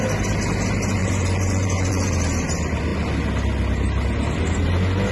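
Heavy diesel engine of earthmoving machinery running steadily with a low hum, with a faint rising whine near the end.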